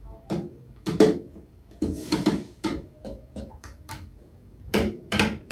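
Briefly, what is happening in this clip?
Controls on a Sony TA-F7 amplifier's front panel being worked by hand: the attenuator knob and the other knobs and lever switches click through their detents. The clicks come in runs of several quick clicks.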